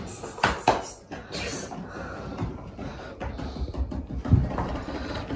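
Thin plastic carrier bag rustling and crinkling faintly as a cat moves about wearing it, with scattered short crackles.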